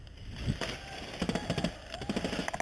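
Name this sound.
voices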